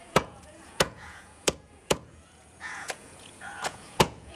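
Butcher's cleaver chopping goat meat and rib bone on a wooden log chopping block: a series of sharp chops about one every half second, with a pause in the middle.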